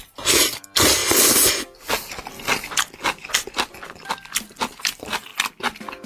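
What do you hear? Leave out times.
A person eating close to the microphone: wet chewing clicks throughout.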